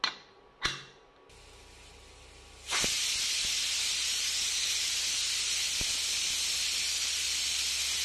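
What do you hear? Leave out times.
Aluminium stovetop pressure cooker venting steam through its weighted vent.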